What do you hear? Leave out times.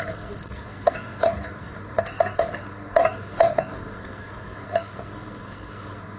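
Metal can knocked and tapped against the rim of a ceramic bowl as canned oden is shaken out into it.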